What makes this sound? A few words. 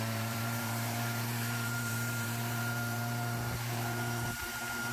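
leaf blower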